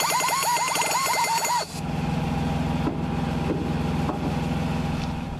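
A handheld tool with a bit is enlarging bolt holes in a steel engine-mount bracket, its whine dipping and recovering about six times a second as the bit bites. About one and a half seconds in, this cuts to a lower, steady power-tool hum with a fast rattle under the truck, which fades out near the end.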